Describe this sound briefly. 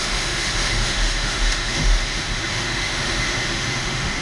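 An engine running steadily with an even hum, and a few knocks and rustles from cleaning in the cab.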